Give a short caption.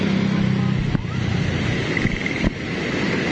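Steady, loud rush of a volcanic lahar flood: muddy water and debris churning down a rocky gorge.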